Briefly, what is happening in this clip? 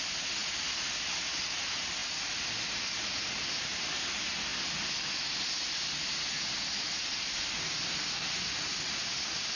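Sandblasting nozzle blasting abrasive onto concrete: a steady, high hiss of compressed air and sand.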